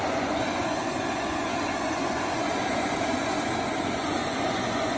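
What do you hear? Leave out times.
Iroda butane torch being lit.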